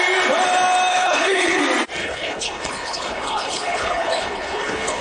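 Arena crowd cheering and shouting after a made basket, cut off suddenly about one and a half seconds in. It gives way to quieter gym sound with a basketball being dribbled.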